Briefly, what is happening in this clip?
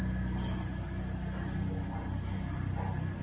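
Steady low drone of a news helicopter's engine and rotor, heard through the on-board microphone.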